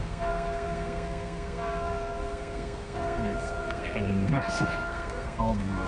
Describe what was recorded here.
Distant bells from the cathedral just across the river and noisy children on bikes. Recorded with a Mix Pre 3 and 2 beyer lavaliers.